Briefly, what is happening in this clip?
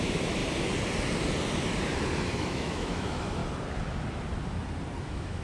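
Fossil Creek waterfall: a steady rush of falling water.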